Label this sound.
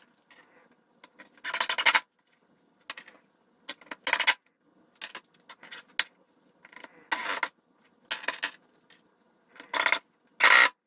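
drill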